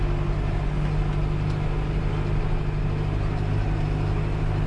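Tractor diesel engine running steadily close by, a constant low even hum with no change in speed.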